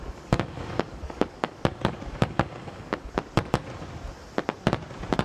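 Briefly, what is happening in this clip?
Aerial fireworks shells launching and bursting in quick succession.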